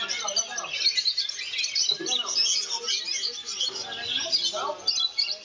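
A flock of caged budgerigars chirping and chattering together: a dense, continuous mass of short high chirps, with voices mixed in underneath.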